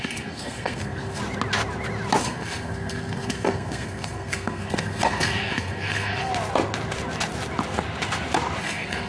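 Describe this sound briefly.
Tennis ball struck by rackets in a steady rally.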